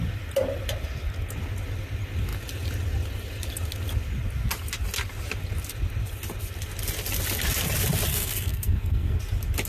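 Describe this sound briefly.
Scattered knocks, clanks and scrapes from handling gear and a metal step stool.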